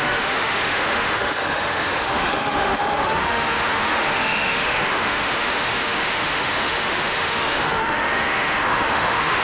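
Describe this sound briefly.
FPV racing quadcopter's electric motors and propellers whining loudly over a rush of air, heard from the drone's own onboard camera; the whine's pitch wavers up and down as the throttle changes.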